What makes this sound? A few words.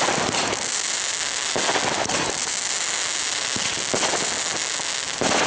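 firework cake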